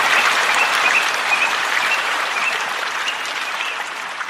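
Steady hiss of flowing water with faint short chirps repeating through it, fading out steadily.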